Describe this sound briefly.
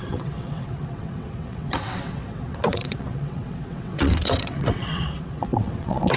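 Socket ratchet clicking and tools knocking as 12 mm exhaust manifold bolts are worked with a ratchet and long extension.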